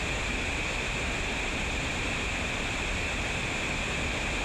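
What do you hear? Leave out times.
Whitewater rushing steadily through a river rapid and small falls.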